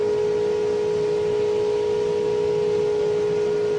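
Steady industrial drone from an open aluminium melting furnace: a constant mid-pitched hum with fainter higher overtones over an even rushing noise, not changing as the charge goes in.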